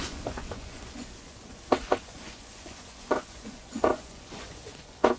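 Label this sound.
taps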